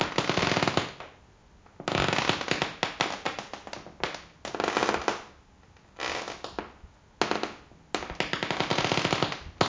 Creaking Wooden Floor
Wooden Creaking on some floor movement. Slow and faster. Best for horror scenes or ambient for a wooden ship.